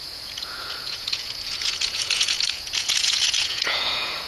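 Rustling and crackling of a freshly landed largemouth bass being handled and lifted from the grass, with a quick run of crackles about halfway through.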